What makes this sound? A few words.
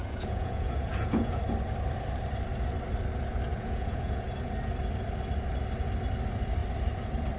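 dump truck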